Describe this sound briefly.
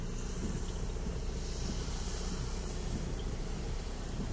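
Car traffic on a rain-flooded road.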